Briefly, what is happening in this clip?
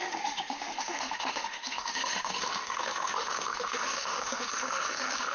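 Liquid pouring steadily into a container. It starts abruptly, and its pitch rises slowly as the container fills.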